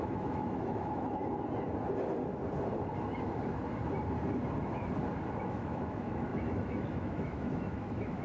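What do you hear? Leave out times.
JR 209 series electric commuter train running along the track, heard from inside the leading car: a steady, loud rumble of wheels on rail.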